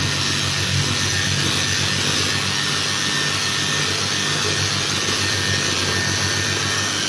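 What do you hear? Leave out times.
Handheld electric polisher running steadily, its round pad grinding over the wet surface of a vanity sink top, with a constant motor hum.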